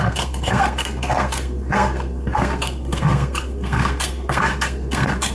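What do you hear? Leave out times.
Handheld manual can opener piercing and cranking around metal cans, an irregular run of sharp clicks and crunches, with a steady low hum underneath.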